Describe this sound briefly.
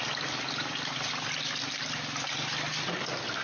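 Water trickling and splashing from a hand pump's spout into a plastic basin, with scattered light taps of a knife on a plastic cutting board.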